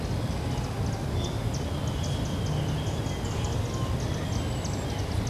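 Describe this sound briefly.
Outdoor ambience with birds calling.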